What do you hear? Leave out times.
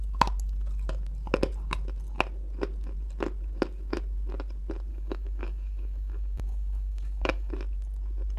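Close-miked biting and chewing of a block of white chalk coated in brown clay.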